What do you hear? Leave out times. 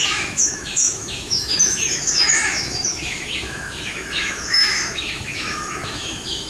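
Small birds chirping: many short, high notes in quick series, some runs stepping downward.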